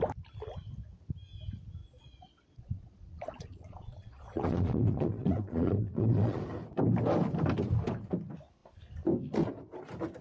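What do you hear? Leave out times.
A canoe being handled and carried over a portage trail.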